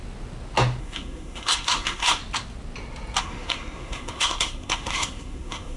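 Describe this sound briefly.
A 3x3 Rubik's cube being speedsolved: fast runs of plastic clicks and clacks as the layers are turned, with short pauses between runs.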